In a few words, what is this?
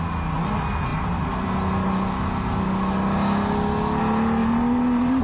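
car engine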